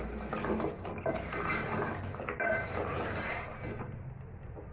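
Wooden spoon stirring crab pieces through thick masala gravy in a metal pot, scraping and clinking against the pot, with one sharp knock about two and a half seconds in. The stirring dies down near the end.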